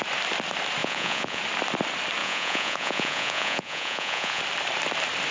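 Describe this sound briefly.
Heavy downpour, with drops striking the camera close up as many sharp ticks over a steady hiss.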